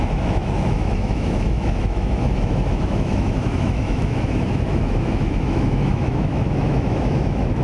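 Loud, steady rush of wind and turboprop engine noise through the open jump door of a Cessna Caravan in flight.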